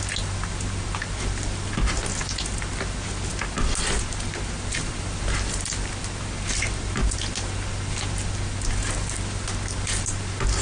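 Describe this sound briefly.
Clear slime mixed with crushed eyeshadow being kneaded and stretched by hand, giving quiet, irregular sticky clicks and squishes.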